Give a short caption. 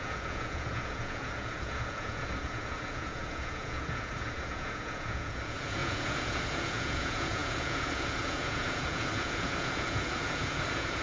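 Diemme destemmer-crusher running steadily, a continuous mechanical hum with a high whine, as it crushes grapes and strips them from their stems.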